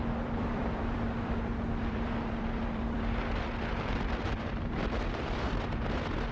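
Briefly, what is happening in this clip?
Electric motor and pusher propeller of a Skyhunter FPV plane running at steady cruise throttle, a constant hum under the rush of airflow over the onboard camera's microphone.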